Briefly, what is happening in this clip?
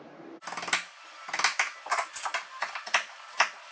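Wood chisel cutting a shallow recess into a wooden door jamb for a jamb switch box: a few scattered knocks.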